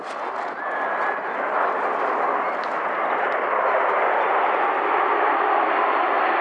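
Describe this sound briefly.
Kawasaki T-4 jet trainers' twin turbofan engines passing overhead in formation with a broad rushing jet noise.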